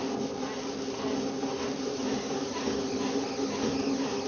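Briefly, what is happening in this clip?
Hand-cranked Wimshurst machine whirring as its discs spin, with a steady hum and a high hiss.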